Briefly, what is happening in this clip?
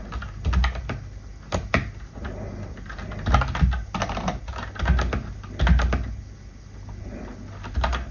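Typing on a hand-wired mechanical keyboard with red switches and 3D-printed low-profile keycaps fitted with rubber rings to quiet them.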